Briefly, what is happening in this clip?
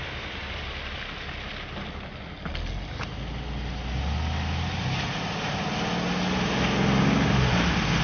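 A heavy road vehicle's engine pulling along, its pitch stepping up and down through several gear changes.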